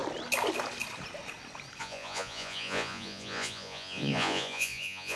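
Outdoor ambience with a bird calling in short chirps, about three a second, from about one and a half seconds in, and a wavering call a little later. Scattered sharp clicks and rustles run under it.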